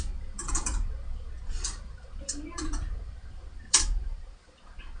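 Computer keyboard keys clicking in a scattered, irregular handful of strokes, the sharpest about four seconds in.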